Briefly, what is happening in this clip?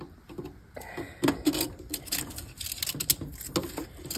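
Irregular small clicks and taps as cut copper winding pieces are pried off a washing machine motor's stator with a screwdriver and dropped into a bucket.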